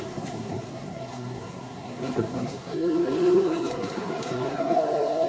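Kintetsu Series 21 electric train with Mitsubishi IGBT VVVF traction inverter: a low hum of the car, then about three seconds in the inverter's whine of several steady tones comes in and gets louder as the motors take power.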